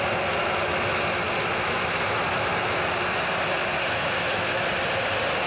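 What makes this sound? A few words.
jet airliner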